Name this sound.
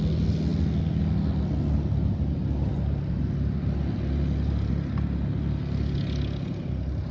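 airplane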